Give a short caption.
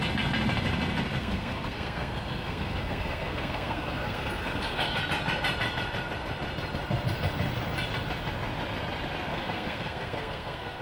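A freight train passing close by.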